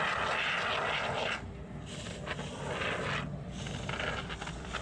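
Aerosol can of expanding polyurethane foam spraying through its straw applicator into a hole in a wooden wall: three hissing bursts, the first and longest about a second and a half, the last fainter.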